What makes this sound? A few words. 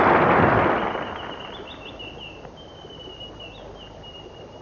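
whistle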